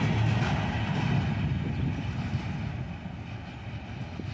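Container flat wagons of a freight train rolling past on the rails. The low rumble of the wheels fades as the end of the train moves away.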